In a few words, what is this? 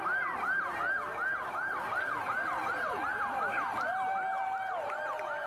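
police siren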